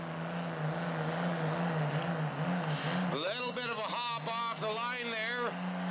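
A 2004 Dodge Ram's Cummins turbodiesel runs flat out under load, pulling a weight-transfer sled. It holds a steady, high drone that wavers only slightly, with voices rising over it about halfway through.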